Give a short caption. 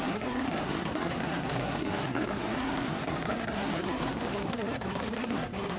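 Motorcycle engine running along at road speed, heard from on the bike, loud and steady with a slight drift in pitch, mixed with wind rushing over the microphone.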